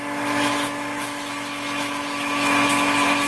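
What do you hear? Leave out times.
Dremel rotary tool with a heavy-grade sanding barrel running at a steady whine while it is pressed lightly against a plastic puzzle piece, rasping off excess weld putty. The scraping swells and eases as the piece is worked against the spinning drum.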